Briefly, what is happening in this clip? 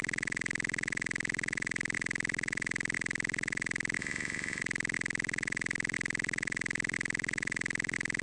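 A steady hum with a high-pitched whine over it, holding the same pitch and level without a break.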